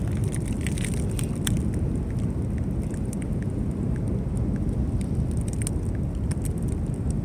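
Rocky seashore ambience: a steady low rumble with scattered faint crackling clicks.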